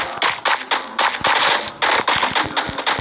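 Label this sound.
knocking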